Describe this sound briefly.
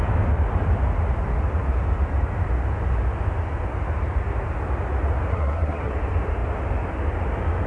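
Twin-engine jet airliner at takeoff power climbing out, its engine noise heard from behind.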